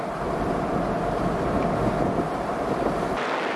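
Road noise inside a car at highway speed: a steady rumble and hiss of tyres and wind, with a faint steady hum. A little over three seconds in it switches abruptly to a lighter road noise without the low rumble.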